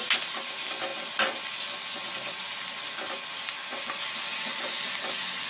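Finely crushed garlic sizzling in hot oil in a frying pan as it is stirred with a silicone spatula, a steady hiss with two light taps about a half and one and a half seconds in.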